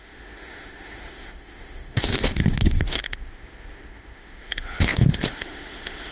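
Bicycle ride heard through a helmet-mounted camera: steady road and wind noise, with two bouts of loud rattling clatter, about two seconds in and again about five seconds in, as the bike and camera jolt over bumps.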